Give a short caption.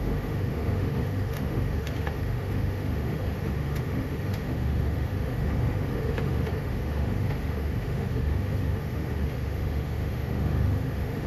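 Pasta water boiling vigorously in a frying pan: a steady bubbling rumble.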